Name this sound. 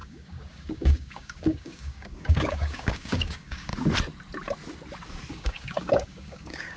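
boat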